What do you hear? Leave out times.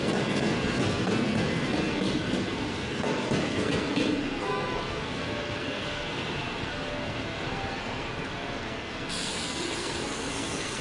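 Passenger train of 25T/25Z-series coaches pulling out of a station, its wheels clicking rhythmically over rail joints and pointwork.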